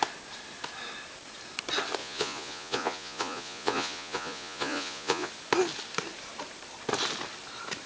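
Punches landing in an irregular series of sharp slaps, about a dozen, roughly one to two a second.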